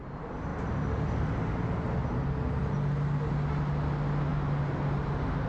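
A Boeing 787-9 Dreamliner on approach, passing overhead. Its engines make a steady jet noise with a low hum, fading in over the first second.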